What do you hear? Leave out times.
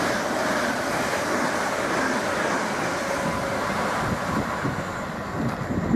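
High Speed Train diesel sets with Class 43 power cars passing through a station at speed: engine drone with wheel and rail noise that builds as the first train comes through.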